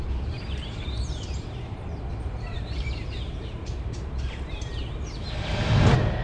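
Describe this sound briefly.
Outdoor field ambience: birds chirping over a steady low background noise.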